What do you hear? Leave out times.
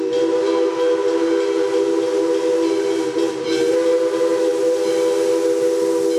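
Grade-crossing signal bell ringing steadily as steam locomotive No. 40, a 2-8-2 Mikado, approaches.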